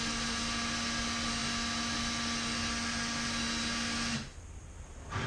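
Electric drill running at a steady whine as it bores a quarter-inch hole into a fiberglass-coated boat console, spun in reverse to get through the fiberglass. It stops suddenly about four seconds in.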